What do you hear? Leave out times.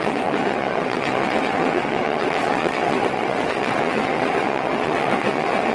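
Trains running past on a multi-track line: a JR commuter train.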